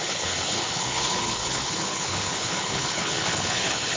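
Helicopter on the ground with its turbine engine running and main rotor turning. A steady high turbine whine sits over the low, even beat of the rotor blades.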